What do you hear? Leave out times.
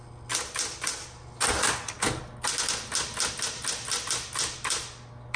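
Smith-Corona Electra 210 electric typewriter being typed on.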